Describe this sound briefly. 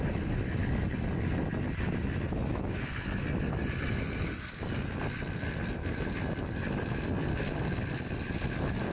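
Long-arm paddlewheel aerator running: the paddles churn and splash the pond water while the electric motor and gearbox give a steady whine.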